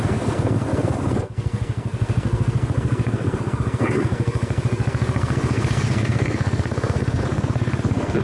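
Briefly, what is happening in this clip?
A vehicle engine running steadily at an even pace.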